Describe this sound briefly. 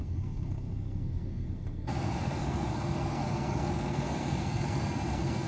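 Fahr M44 combine harvester's engine running with a low rumble as the machine is moved.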